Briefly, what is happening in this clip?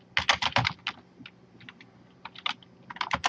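Typing on a computer keyboard.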